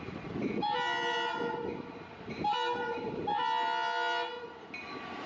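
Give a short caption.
Diesel freight locomotive's air horn blowing the grade-crossing signal: a long blast, a short one and another long one.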